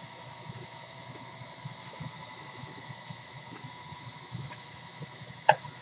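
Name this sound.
room tone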